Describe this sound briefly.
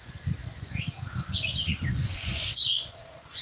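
Birds chirping and calling in short high chirps and quick rising and falling notes, over low, uneven rumbling noise.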